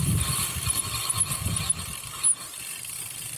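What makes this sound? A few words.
bicycle hub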